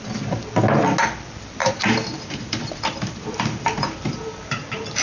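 Small clay pots and jars being picked up and set down into a woven basket: a run of irregular knocks and clunks of pottery against pottery and the tabletop, the loudest about a second in.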